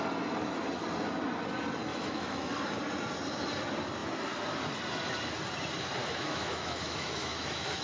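LSWR M7-class 0-4-4T steam tank engine propelling a brake van slowly toward and past, a steady running rumble of the train, with a thin high tone coming in during the second half.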